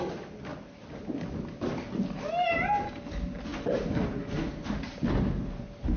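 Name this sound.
human voice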